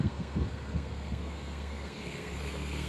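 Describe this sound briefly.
Wacker Neuson mini excavator's diesel engine running steadily while it works the soil pile.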